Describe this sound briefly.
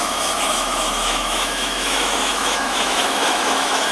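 Hot-air plastic welding gun running steadily, a rushing blow with a steady whine over it, as it heat-welds the plastic gutter liner's stop end into the crease.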